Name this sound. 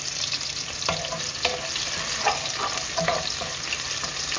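frying onion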